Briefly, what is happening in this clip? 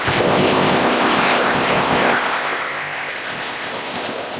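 Ocean surf.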